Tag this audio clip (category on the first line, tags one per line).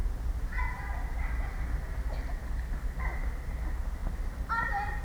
Soundscapes > Nature
meadow
nature
soundscape
raspberry-pi
natural-soundscape
phenological-recording
field-recording
alice-holt-forest